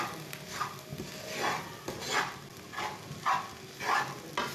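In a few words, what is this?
stirring pan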